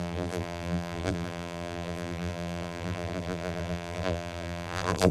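Screwdriver and plastic glove-box parts giving small clicks and knocks as the glove box is unscrewed, with a louder clatter about four and a half seconds in, over a steady low hum.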